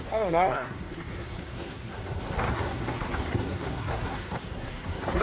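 Wind buffeting the microphone over small lake waves lapping and washing against shoreline rocks, with a man's short exclamation about half a second in and another near the end.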